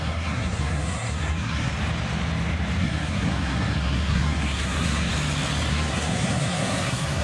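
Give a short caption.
Several race trucks' large diesel engines running as the pack drives past, a loud, steady, low engine sound.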